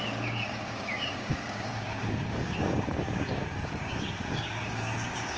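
Heavy eight-wheeled dump truck's diesel engine running with a steady low drone as the truck moves over uneven dirt ground.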